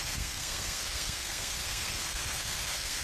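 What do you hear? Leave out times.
Steady rushing hiss of water pouring down a partly frozen waterfall and its stream.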